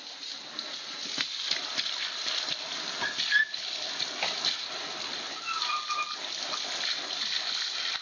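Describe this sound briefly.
Water pouring steadily into a container of soaking mushroom substrate.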